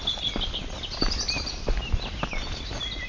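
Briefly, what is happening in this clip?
Footsteps on a dry dirt trail strewn with fallen leaves, one after another at a walking pace, with small birds chirping and singing throughout.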